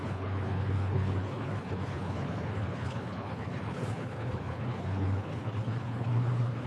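Steady low hum and rumble, like vehicle traffic noise, shifting slightly higher in pitch about five seconds in.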